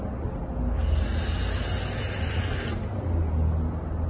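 Airy hiss of a vape hit on a custom dual-18650 PWM box mod: air drawn through the atomizer as the coil fires. It swells about a second in and fades out about two seconds later, over a low steady rumble.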